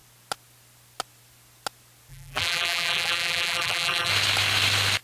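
Sharp ticks about two-thirds of a second apart, then a loud steady hiss that starts about two seconds in and cuts off suddenly near the end.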